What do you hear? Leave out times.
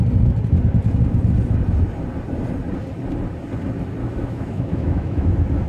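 Car driving on a rural road, heard from inside the cabin: a continuous low rumble of tyres and engine that swells and eases slightly.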